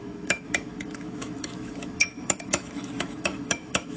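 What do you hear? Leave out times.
A metal spoon clinking and scraping against a ceramic bowl as yogurt is mixed, with scattered sharp knocks from kitchen items being handled.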